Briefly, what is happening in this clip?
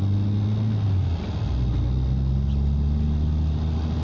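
Proton Waja's four-cylinder engine heard from inside the cabin, pulling at a little over 2,000 rpm.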